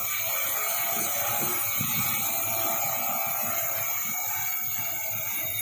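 Quadcopter's electric motors and propellers buzzing steadily as it hovers.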